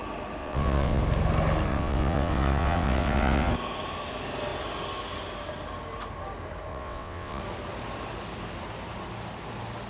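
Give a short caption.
Emergency vehicle siren with other vehicle noise, and two spells of much louder heavy low rumble that start and stop abruptly.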